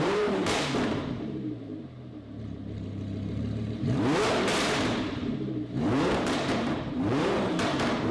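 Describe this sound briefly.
Lamborghini Huracan LP610-4's V10 engine through an aftermarket Fi Exhaust valvetronic exhaust, free-revved while the car is stationary: a series of quick revs that rise and fall.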